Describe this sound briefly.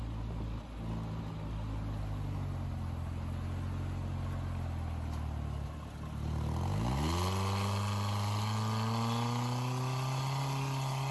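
Toyota Premio's engine revved through its custom-built exhaust.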